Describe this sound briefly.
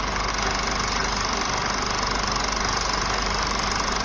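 Film projector running steadily, laid over a silent film as its soundtrack: a constant mechanical running sound with steady humming tones in it.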